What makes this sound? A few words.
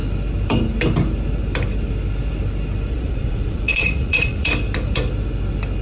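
spoon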